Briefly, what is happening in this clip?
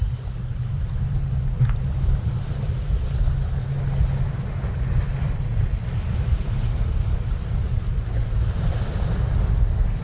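Strong wind buffeting the microphone in a heavy low rumble, over the wash of surf against the jetty.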